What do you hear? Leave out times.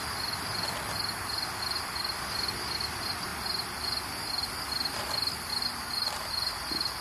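Crickets chirping in a steady, even, high-pitched rhythm over a low, steady background noise.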